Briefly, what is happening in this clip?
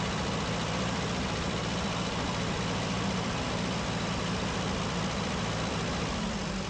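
Case 1835B skid steer's carbureted, points-ignition petrol engine running on its first start after new ignition parts, its speed shifting up and down a couple of times.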